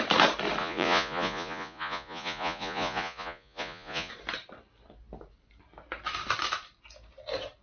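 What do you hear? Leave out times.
Crispy fried catfish being eaten by hand: irregular clicks and crunching.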